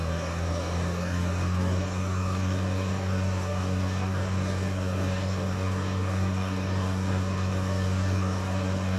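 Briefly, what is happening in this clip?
Heavy diesel engine running at a steady speed.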